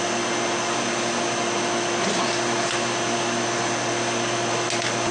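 Low, steady electrical hum with a faint hiss, as of a quiet room; a few faint clicks about halfway through and near the end.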